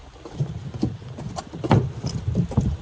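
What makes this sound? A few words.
electric unicycle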